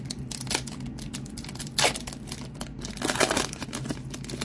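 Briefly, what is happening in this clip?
Foil booster-pack wrapper crinkling and tearing open by hand.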